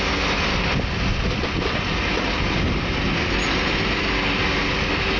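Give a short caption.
Volvo timber lorry's diesel engine running steadily.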